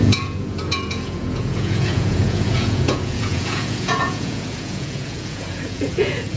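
Rice sizzling as it stir-fries in a metal wok while a spatula stirs and scrapes it, with sharp clicks of the spatula striking the pan every second or so, fewer toward the end.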